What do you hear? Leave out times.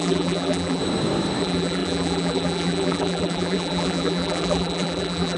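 PVC sheet extrusion line running: a steady mechanical hum of its motors and calender rolls, with a constant high-pitched whine over it.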